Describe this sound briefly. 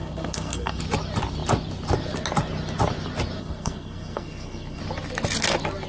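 Very sticky slime being pressed, poked and pulled apart by fingers, giving irregular faint sticky clicks and pops.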